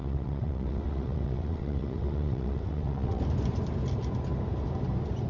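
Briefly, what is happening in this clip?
Semi truck cruising on the highway, heard from inside the cab: a steady low drone of engine and tyre noise.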